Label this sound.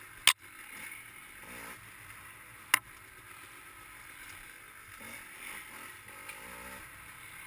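dirt bike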